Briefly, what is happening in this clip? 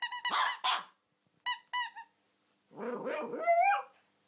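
A small dog barks in short bursts at a plush squeaky toy, which squeaks again and again in quick runs of short, high, even-pitched squeaks between the barks.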